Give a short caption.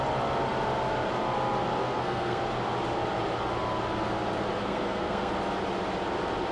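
Interior of a 2011 New Flyer Xcelsior XD40 city bus under way: its Cummins ISL9 inline-six diesel and Allison transmission running, with a steady whine that slowly drops and rises in pitch with road speed.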